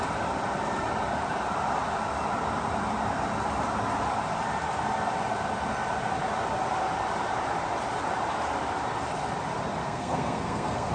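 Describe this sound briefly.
Cabin running noise of a moving Kawasaki–Nippon Sharyo C151 metro train, a steady rumble of wheels on rail.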